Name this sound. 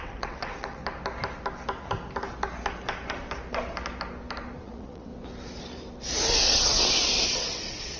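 ping-pong ball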